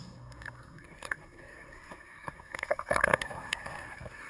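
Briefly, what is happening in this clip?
Water sounds heard through a waterproof camera housing.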